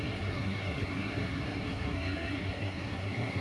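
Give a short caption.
VT614 diesel multiple unit heard from on board.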